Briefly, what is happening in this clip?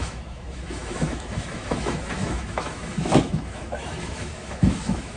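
Cardboard shipping boxes being picked up, turned and set down: scattered knocks, scrapes and rustles.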